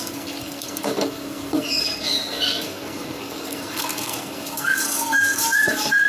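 Rice and water being handled in a metal cooking pot, with two sharp knocks against the pot and a steady low hum. Near the end comes a run of about five short, high whistle-like notes, the loudest sound.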